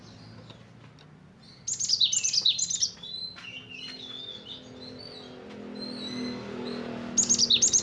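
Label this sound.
tit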